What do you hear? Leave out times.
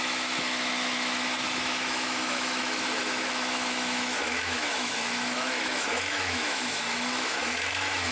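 Toyota Corolla's 1.8 L 1ZZ-FE four-cylinder engine running, first at a steady idle.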